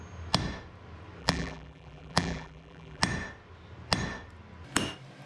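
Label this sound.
hammer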